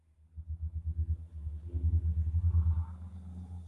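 A motor vehicle's engine rumbling, likely passing nearby. It swells up about half a second in, is loudest around two to three seconds, then fades.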